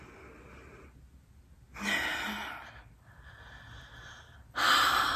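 A woman's breathy exhalations and sighs through an open mouth, several in a row with the loudest near the end.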